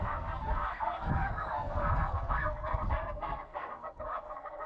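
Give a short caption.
Snow geese calling: many overlapping high honking calls from a flock.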